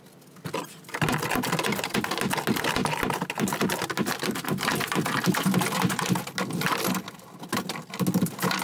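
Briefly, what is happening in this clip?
Sledgehammer breaking up a brick wall.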